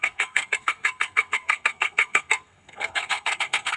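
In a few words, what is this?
scrubbing brush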